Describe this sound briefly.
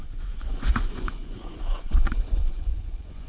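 Snowboard sliding through deep powder, heard on an action camera's microphone: a steady low wind rumble and hiss of snow under the board, with several sharp knocks.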